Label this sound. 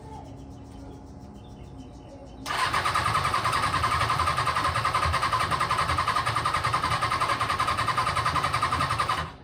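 motorcycle starter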